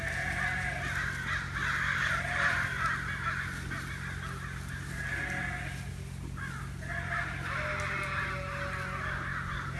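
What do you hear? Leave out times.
Sheep and lambs bleating over and over, many calls overlapping.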